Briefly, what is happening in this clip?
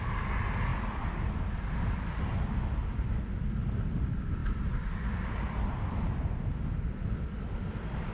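Wind buffeting the microphone of a bicycle-mounted camera while riding, a steady low rumble, with road noise from cars swelling and fading a few times.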